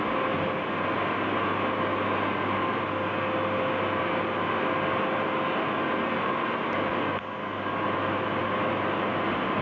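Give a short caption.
Steady drone of running industrial machinery.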